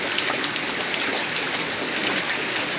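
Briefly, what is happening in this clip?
Heavy rain falling steadily onto flooded ground: a dense, even patter of drops on standing water.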